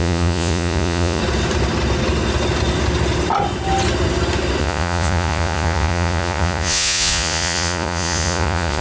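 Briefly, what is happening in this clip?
English Electric Class 37 diesel locomotive with its 12CSVT V12 engine running steadily at idle.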